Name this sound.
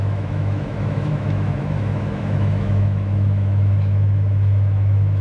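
concrete paver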